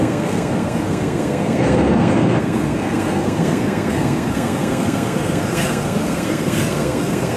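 External cylindrical grinding machine running, its grinding wheel turning against a steel shaft under a coolant stream: a steady mechanical hiss and hum. The sliding guard doors shut with a sharp knock just after the start, and the noise swells briefly about one and a half seconds in.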